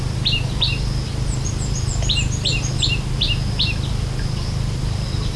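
Birds calling: a pair of short sharp notes repeated several times, with a quick run of higher, falling chirps about a second in, over a steady low rumble.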